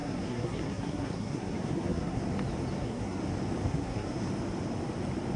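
Steady low background rumble with a faint mechanical hum in it, and a few faint, brief high ticks.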